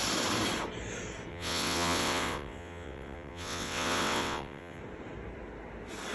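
A person blowing four long puffs of breath, each about a second, onto wet acrylic paint to push it outward into a bloom.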